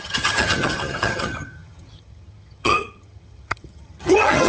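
Clattering and rustling as a plush toy dog pushes into a glass bowl of crackers, lasting about two seconds. About three seconds in comes one short, loud pitched sound, then a click. Voices start near the end.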